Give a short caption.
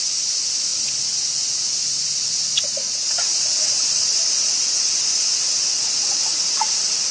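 A steady, high-pitched chorus of summer insects, with a few faint clicks scattered through it.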